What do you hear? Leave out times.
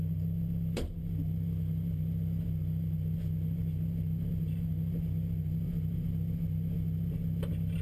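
Ford Fiesta XR2 rally car's engine idling steadily, heard from inside the cabin.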